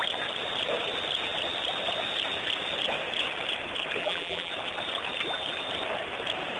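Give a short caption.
Night ambience at a waterhole: a steady hiss crowded with small ticks and crackles.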